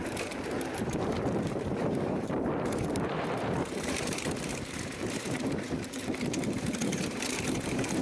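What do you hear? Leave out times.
Mountain bike riding down a dirt trail: tyres rolling and crunching over gravel and rock, with wind on the microphone. A steady hum comes and goes several times.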